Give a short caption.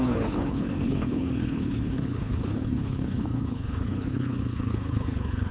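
Honda CRF250F four-stroke single-cylinder dirt bike engine running under load, its revs rising and falling as it is ridden around a dirt track, with wind on the helmet microphone.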